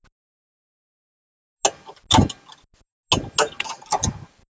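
Short, sharp metal clicks and clinks, about eight of them, starting about two seconds in: drum brake shoes and their return spring (tensioner) being handled and hooked into place on the rear brake.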